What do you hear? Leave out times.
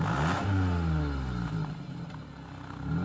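Maruti Suzuki Alto 800's small three-cylinder petrol engine running through an aftermarket dual exhaust tip.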